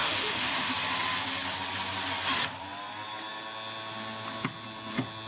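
Electric centrifugal juicer's motor running with a steady hum and whine. It is louder with a rushing, grinding noise for the first two and a half seconds or so, then drops to a quieter, steadier run. Two short sharp clicks come near the end.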